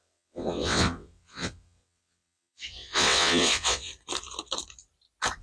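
Irregular crunching and crackling handling noises in several short bursts, the longest and loudest about two and a half to three and a half seconds in.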